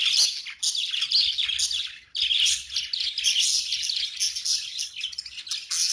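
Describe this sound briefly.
Several pet budgerigars chirping together in a dense, continuous stream of short high chirps, with a few brief lulls.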